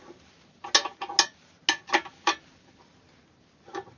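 Spanner clinking on the nut of a lathe tailstock as it is tightened onto the bed: short metallic clicks in two quick clusters about one and two seconds in, and one more near the end.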